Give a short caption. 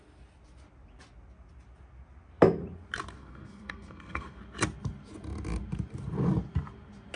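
Metal twist-off lids being screwed onto filled glass jars: many short clicks and rubbing scrapes as the lids turn, with glass jars knocking on a wooden table.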